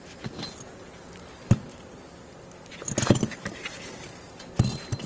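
Metal parts being handled on a concrete floor: a single sharp knock about one and a half seconds in, then two short bursts of clinking and scraping.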